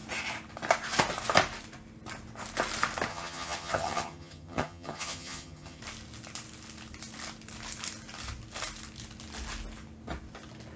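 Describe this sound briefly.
Panini Select hobby boxes being torn open and their foil-wrapped card packs handled, giving faint, irregular bursts of crinkling and tearing. A faint steady hum sits underneath.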